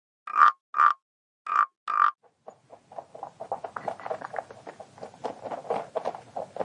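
A frog croaking in pairs of short croaks, three pairs about a second apart. About two seconds in, the croaking gives way to a rapid, irregular run of soft crackling clicks: a rabbit nibbling and chewing grass.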